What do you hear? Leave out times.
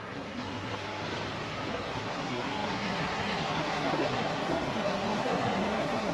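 Street traffic.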